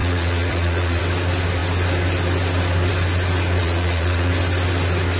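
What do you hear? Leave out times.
Aerosol spray can of Rust-Oleum Peel Coat hissing as the final coat is sprayed, in repeated passes.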